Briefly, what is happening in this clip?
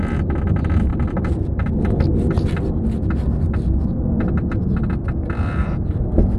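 Nissan Murano's 3.5-litre V6 running with a steady low rumble, with irregular short squeaky creaks and clicks over it.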